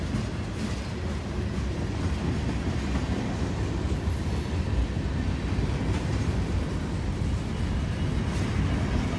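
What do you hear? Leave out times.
Freight train of covered hoppers and boxcars rolling past close by, a steady rumble of wheels on rail.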